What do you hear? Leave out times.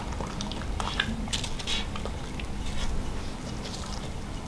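Papillon dog biting and chewing watermelon, close-miked: irregular crunchy bites and chewing.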